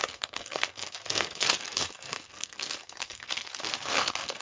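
A thin plastic surprise-toy bag crinkling and rustling in the hands as it is opened, with irregular crackles throughout.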